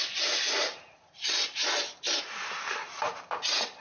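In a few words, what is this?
aerosol spray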